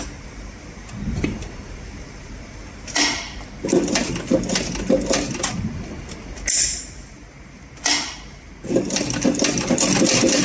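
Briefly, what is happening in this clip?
CB4500 heavy-duty cylinder-arm leather sewing machine stitching through several layers of leather.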